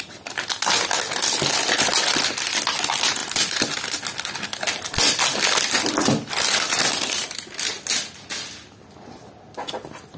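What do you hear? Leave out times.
Plastic shrink-wrap being torn and peeled off a smartphone box.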